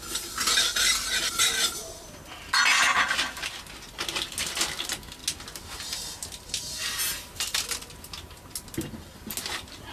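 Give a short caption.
Metal spoon scraping and clinking against an aluminium kadai while stirring spices roasting in the dry pan.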